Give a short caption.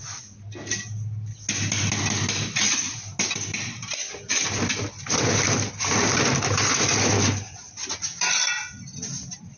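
Broken ceramic tile pieces clinking and a mason's trowel tapping and scraping as shards are bedded into mortar: many short irregular clicks and knocks, with stretches of denser scraping.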